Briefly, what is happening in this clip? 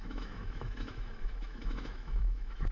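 Enduro motorcycle engine revving up and down again and again while riding rough off-road terrain, picked up on the rider's action camera. A heavy low rumble on the microphone and scattered knocks and clatter run under it.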